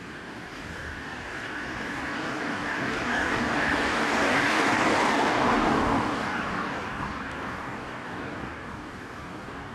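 A road vehicle driving past: its noise swells over about five seconds, peaks near the middle and fades away.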